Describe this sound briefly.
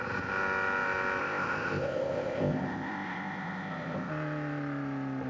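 Kawasaki Z1000 inline-four engine running at a steady cruising pitch.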